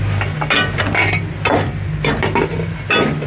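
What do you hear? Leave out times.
A metal spoon stirring chopped spinach in a metal cooking pot, knocking and scraping against the pot's sides in irregular strokes. A steady low hum runs underneath.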